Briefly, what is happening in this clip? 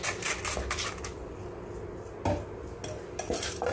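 Stainless-steel cup knocking and scraping against a stainless-steel mesh strainer while soaked rice is pressed to drain it: irregular metallic clinks and taps, a few of them ringing briefly.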